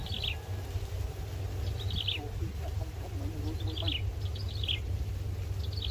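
A bird calling over and over, a short run of high notes that falls in pitch, repeated about every couple of seconds. A steady low rumble lies under it.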